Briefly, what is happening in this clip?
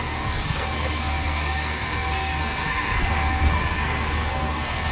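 Steady outdoor background noise with wind buffeting the microphone.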